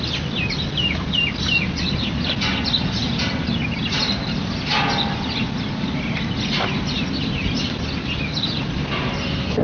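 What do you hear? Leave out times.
Many small birds chirping faintly and rapidly, over a low steady background rumble.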